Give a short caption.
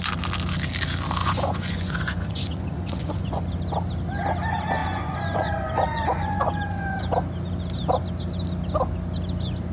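Mother hen and her young chicks calling.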